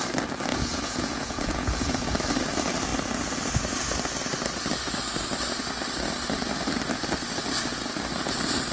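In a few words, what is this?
firework fountain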